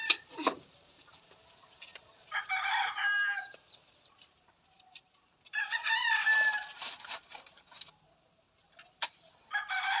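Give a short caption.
Roosters crowing.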